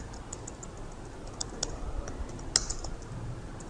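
Typing on a computer keyboard: an irregular scatter of key clicks, some louder than others, over a low background rumble.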